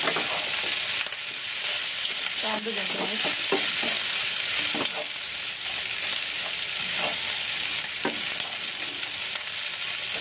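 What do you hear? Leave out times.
Shredded chicken and cooked white rice sizzling in a hot frying pan while a wooden spatula stirs and scrapes through them. There are frequent light knocks of the spatula against the pan over a steady frying hiss.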